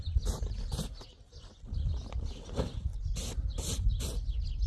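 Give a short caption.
Plastic tarpaulin rustling as it is rolled up.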